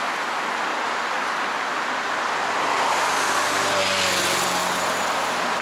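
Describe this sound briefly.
Steady road traffic noise.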